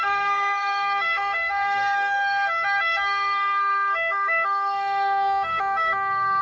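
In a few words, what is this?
ambulance siren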